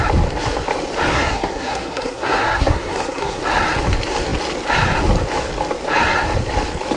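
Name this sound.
breathing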